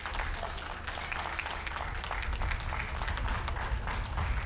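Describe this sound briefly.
Audience applauding.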